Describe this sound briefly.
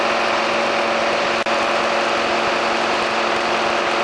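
Truck-mounted crane's engine and hydraulic drive running steadily at raised revs with a droning whine.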